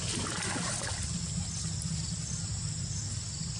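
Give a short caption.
Macaques wading and foraging in shallow marsh water.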